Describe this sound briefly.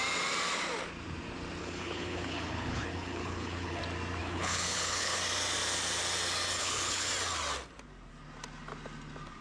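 Husqvarna T542i battery-powered top-handle chainsaw cutting into a poplar trunk.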